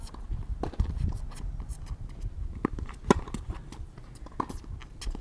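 Tennis balls struck by racquets and bouncing on a hard court during a baseline rally: a string of short sharp pops, the loudest about three seconds in.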